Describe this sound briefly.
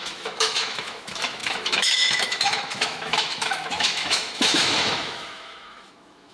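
Loaded strongman yoke carried at a quick walk: the steel frame and its weight plates rattle and knock irregularly with each step.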